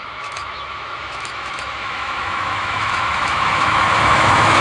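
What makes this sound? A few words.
diesel locomotive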